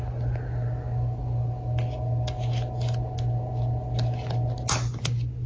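Red mushroom-head emergency stop button worked by hand: a few faint ticks, then a sharp click about four and a half seconds in and a lighter click just after, over a steady low hum.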